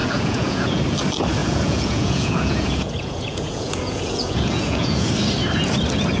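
Riverside outdoor ambience: a steady low rumble with faint, scattered bird chirps, and one sharp click about a second in.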